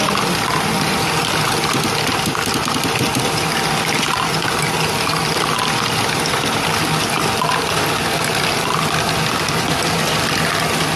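LEGO Great Ball Contraption running: small plastic balls clattering and rolling through stair-step lifts, tracks and bins in a continuous stream of light clicks, over a steady low hum of the machine's motors.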